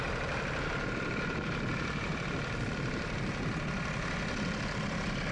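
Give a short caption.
Nuffield tractor's diesel engine running steadily under load while pulling a plough, its level dipping slightly now and then.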